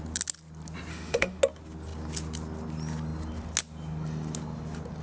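Sharp wooden knocks and clacks of a Ray Mears bushcraft axe splitting thin sticks on a log: one knock, then a quick cluster of three, then another knock later. A steady low engine drone, a plane overhead, runs underneath.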